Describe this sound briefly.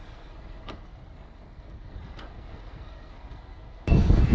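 Low yard rumble with a few faint clicks.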